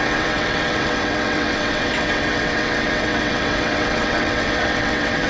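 Steady hum of the bench computer with its Seagate ST-225 MFM hard drive spinning and working, several fixed tones held throughout, with a single faint click about two seconds in.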